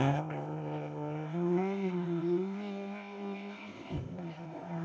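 Rally car engine accelerating hard out of a gravel corner: the revs climb steadily for about four seconds, then drop sharply at an upshift and hold steady as the car pulls away.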